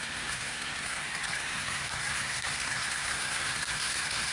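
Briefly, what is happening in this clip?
Model electric trains running on layout track: a steady rushing rumble of wheels and motors peppered with rapid small clicks over the rail joints.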